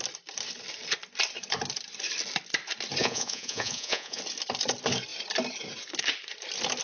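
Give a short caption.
Blocks of dyed gym chalk crushed and crumbled between bare hands: dense, irregular crunching and crackling as the blocks break into chunks and grind down to powder.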